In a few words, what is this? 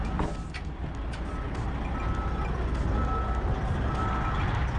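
reversing alarm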